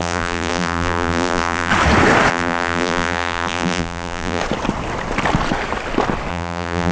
Walking on Shingle, Thorpeness, Suffolk, UK - Shingle
Walking on the shingle beach as close as I can to the water's edge. The two lavaliers are suspended by hand just above my feet to get the best sound.
MixPre 3 with 2 x Beyer Lavaliers.